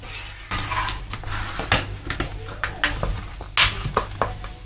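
Plastic vacuum packaging of a salmon fillet crinkling and rustling as it is cut and pulled open with a serrated knife, with many sharp clicks and snaps, the loudest about four seconds in.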